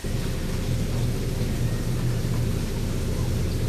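A steady low rumbling noise that starts abruptly about a third of half a second in and holds without a break.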